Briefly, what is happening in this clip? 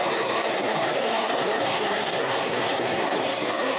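Hobby spray booth's exhaust fan running steadily, a loud even rush of air with a faint hum.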